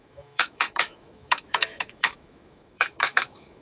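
Edge of a plastic credit card, wet with India ink, tapped down onto paper again and again to print short lines: a run of sharp taps in irregular clusters, about a dozen in all, with a short pause before the last few.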